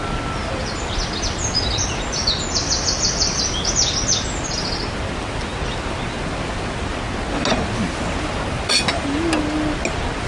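A small bird twittering a quick run of high chirps over steady outdoor background noise. Later, a few sharp clinks of a serving spoon against plates, the loudest a little after eight and a half seconds in.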